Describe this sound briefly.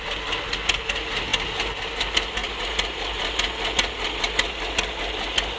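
Antique farm tractor engines running while pulling plows through soil.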